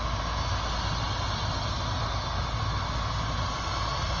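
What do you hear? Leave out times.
Crop-dusting helicopter running on the ground.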